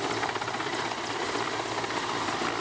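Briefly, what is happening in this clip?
Mil Mi-17-type military transport helicopter hovering low and close, its rotor beating and its turbines running steadily and loud.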